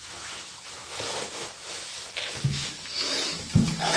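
Handling noise from a person sitting down on a chair and taking up a classical guitar: clothes rustling and a few dull knocks, louder near the end.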